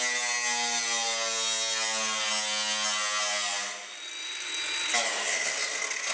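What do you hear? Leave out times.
Cordless angle grinder spinning up to a steady high whine.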